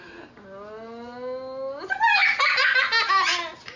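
A long, drawn-out vocal sound slowly rising in pitch builds anticipation, then breaks about two seconds in into a loud burst of young children's laughter during a tickle game.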